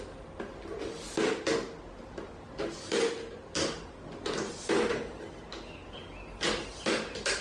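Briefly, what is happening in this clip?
Irregular clicks and knocks of a photo softbox light and its stand being adjusted by hand, about a dozen sharp handling sounds spread out with quieter gaps between them.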